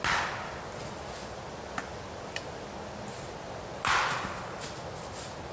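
An axe splitting firewood on a chopping block: two sharp strikes about four seconds apart, each with a short ringing tail, and two faint clicks between them.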